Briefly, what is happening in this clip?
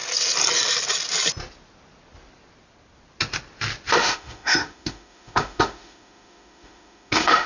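Dry, papery onion skin crackling and tearing as an onion is peeled with a kitchen knife and rubber-gloved hands: many short crinkles and scrapes.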